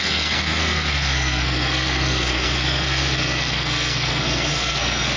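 Intercity coach bus's engine running as the bus drives slowly away round a bend, a steady low drone.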